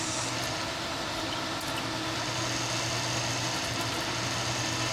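Classic car DC generator run as a motor off a 12-volt battery charger, spinning with a steady electric hum.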